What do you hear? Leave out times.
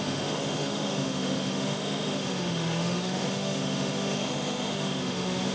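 MerCruiser 350 MAG MPI V8 inboard boat engine running steadily under way, heard close up in the engine compartment. Its pitch holds steady.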